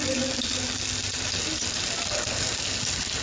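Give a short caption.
Slices of tikoy (sticky rice cake) frying in a little oil over low heat: a soft, even sizzle with scattered small pops and crackles.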